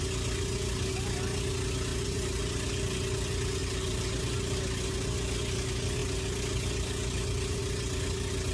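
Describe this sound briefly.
An engine running steadily: a constant low hum with one steady droning tone and no change in speed.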